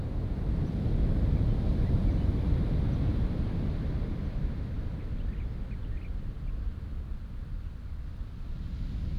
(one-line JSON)
{"title": "太麻里海岸, Taitung County - at the seaside", "date": "2018-04-03 17:15:00", "description": "at the seaside, Bird cry, Sound of the waves, Beach, traffic sound", "latitude": "22.61", "longitude": "121.01", "altitude": "6", "timezone": "Asia/Taipei"}